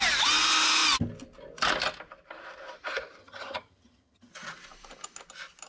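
Cordless Milwaukee M12 Fuel screwdriver whining as it backs out a screw from a Traxxas X-Maxx's plastic gear cover, its pitch sliding about half a second in, then stopping. Scattered clicks and rubbing follow as the plastic cover and parts are pulled off by hand.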